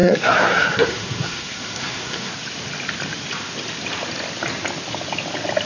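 A brief voice sound just after the start, then pickling brine poured from a stainless steel pot into a glass jar packed with herring and onions, a faint pouring with small ticks.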